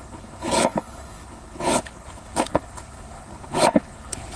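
Cleaver chopping slices off a root held in the hand, four sharp chops about a second apart, with a couple of lighter ticks near the end.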